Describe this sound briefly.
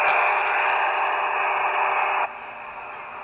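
Elecraft KX2 shortwave transceiver's receiver audio: band-noise hiss and static heard through its narrow sideband filter as it is tuned across the bands, with a few faint steady tones. The sound drops out briefly several times and changes level as the tuning moves.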